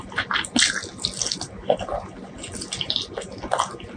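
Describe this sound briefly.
Close-miked eating: biting into and chewing a curry-spiced chicken drumstick, heard as many sharp, irregular mouth clicks and bites.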